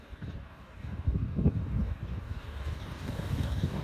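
Wind buffeting the microphone in uneven gusts, with a small minivan driving past on the road; its tyre and engine noise builds over the second half.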